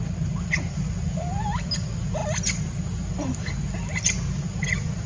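Scattered short, squeaky animal calls, several gliding upward in pitch, with a few sharp chirps in between.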